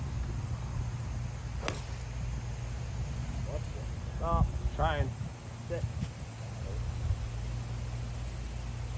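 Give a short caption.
A golf club striking a ball off the tee with a sharp crack, amid wind rumbling on the microphone and a few brief voices.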